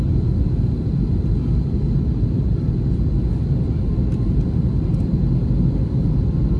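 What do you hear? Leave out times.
Airbus A321 cabin noise on descent toward landing: a steady, loud rumble of airflow and engines, with a faint steady high whine above it.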